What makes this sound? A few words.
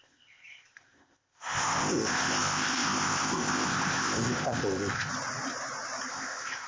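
bee swarm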